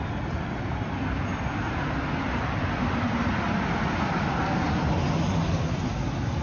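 City street traffic noise, with a road vehicle passing: its noise swells to a peak about halfway through and eases off near the end.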